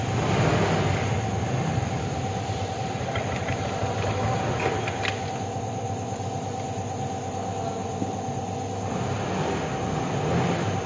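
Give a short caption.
Honda PCX 160 scooter's small single-cylinder engine running at low speed, swelling louder a few times as the throttle is opened to pull away and ride slowly.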